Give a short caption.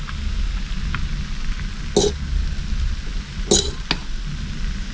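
A metal fork clinking and scraping against a metal pan and plates while spaghetti is served, with a few dull knocks, over a steady hiss.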